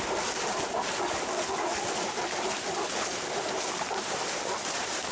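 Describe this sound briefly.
Footsteps and the paws of a pack of Great Danes swishing through long grass, a steady rustle broken by many soft steps.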